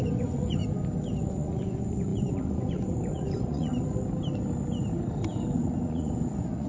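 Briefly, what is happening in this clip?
Forest ambience.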